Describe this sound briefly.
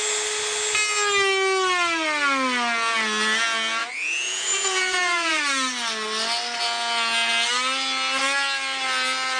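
Dremel rotary tool with a cutting disc running through a hard plastic boat hull, a high whine that sags in pitch each time the disc bites into the plastic and climbs back when it runs free, several times over. The disc is melting its way through the plastic more than cutting it.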